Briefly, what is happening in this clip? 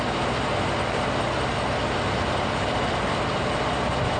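A vehicle engine idling steadily.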